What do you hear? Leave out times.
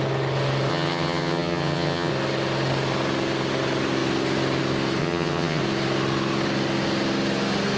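Cessna 210's six-cylinder piston engine and propeller heard from inside the cabin during takeoff.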